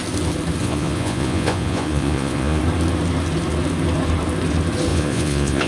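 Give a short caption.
Chopped chillies and garlic sizzling in hot oil in a wok as they are stir-fried, with a wooden spatula stirring and scattered faint taps against the wok.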